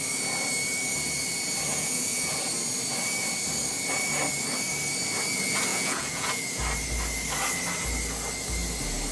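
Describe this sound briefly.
Airbrush spraying paint inside a ventilated spray booth.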